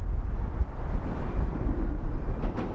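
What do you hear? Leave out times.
Railcar mover's diesel engine running with a steady low rumble as it creeps along the rails towing retired subway cars.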